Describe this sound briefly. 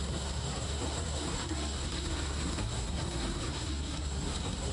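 Mikado Logo 550 SE electric radio-controlled helicopter in flight, heard from a camera on its tail boom: a loud, steady buzz of main and tail rotors with motor whine.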